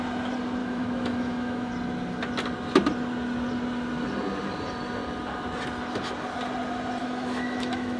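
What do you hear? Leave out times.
Race car engine running in a steady hum.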